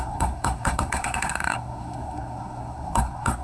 Sound effects > Objects / House appliances
SPRTIndor-Blue Snowball Microphone, CU Ping Pong, Ball, Drops Nicholas Judy TDC
Ping pong ball drops.
drop, foley, ball, Blue-brand, Blue-Snowball, ping-pong